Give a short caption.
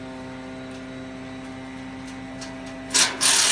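Truck-mounted knuckle-boom crane's engine running steadily while the crane lowers a steel floor panel.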